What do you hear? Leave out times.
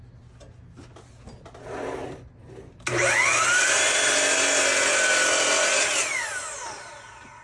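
Boards scraping and clicking as they are slid and set on the saw table.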